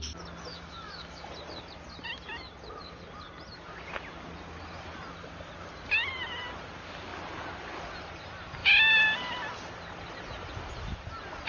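Black-and-white cat meowing three times: a short meow about five and a half seconds in, then two loud ones about eight and a half seconds in and at the very end.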